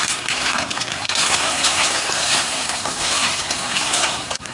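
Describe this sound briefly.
Pasta in a thick milky cheese sauce simmering in a pot on the stove.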